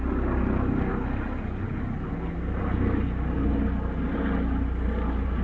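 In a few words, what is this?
traffic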